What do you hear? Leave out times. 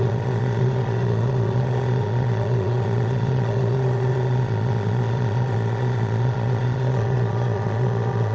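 Yanmar VIO35 mini excavator's three-cylinder diesel engine running steadily at working revs, with the hydraulics driving the bucket as it digs.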